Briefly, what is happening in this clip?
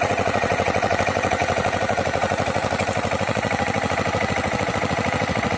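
Kamco power tiller's single-cylinder diesel engine running steadily under load as it works through a flooded paddy field.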